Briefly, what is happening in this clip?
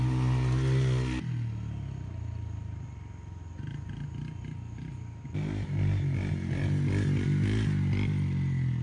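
Small dirt bike engine running as it is ridden.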